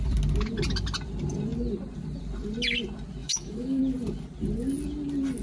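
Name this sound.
dove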